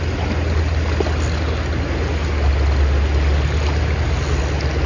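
Shallow trout creek running steadily over a riffle, with a low rumble underneath.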